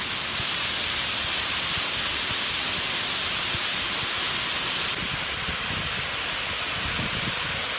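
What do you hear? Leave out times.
Creek water rushing over rocks in a cascade.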